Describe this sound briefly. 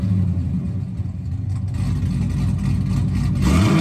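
LS3 V8 in an LS-swapped Chevrolet Camaro IROC-Z firing up and idling through its exhaust.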